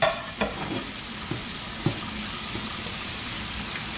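Yeast doughnuts sizzling steadily in hot oil in a frying pan. In the first second, metal tongs clink a couple of times against the pan as the doughnuts are turned, followed by a few lighter taps.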